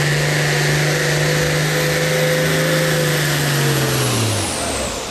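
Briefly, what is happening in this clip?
Turbocharged diesel engine of an International Harvester pulling tractor running flat out under load, pulling the sled.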